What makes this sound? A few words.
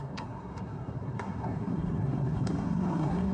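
vehicle engine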